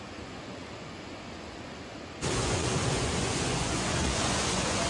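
Steady rushing noise of a swollen, flooded river, fairly soft at first and suddenly much louder about two and a half seconds in.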